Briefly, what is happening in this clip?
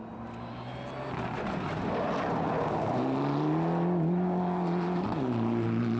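Rally cars at full throttle on a gravel stage, engines revving up and dropping back again and again through gear changes as they pass, over the hiss of tyres and sprayed gravel.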